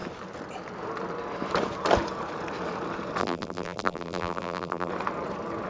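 Cyrusher Trax fat-tire electric bike rolling along pavement: steady tyre and drivetrain noise with a few sharp knocks and rattles, the loudest about two seconds in.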